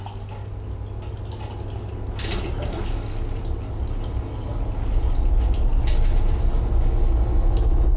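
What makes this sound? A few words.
rumble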